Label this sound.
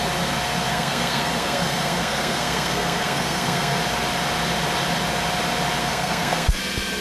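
camcorder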